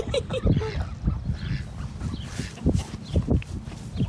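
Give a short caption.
Ducks and chickens calling in short, scattered quacks and squawks.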